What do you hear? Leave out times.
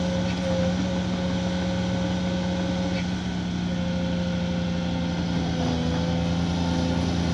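Caterpillar 340D hydraulic excavator's diesel engine running steadily at working speed, with a held tone over the low drone, as the machine swings and works its bucket.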